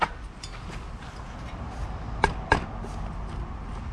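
A few sharp clicks and knocks as a mountain bike's rear wheel is fitted back into the frame: one just after the start, then two close together about halfway through, over a faint low hum.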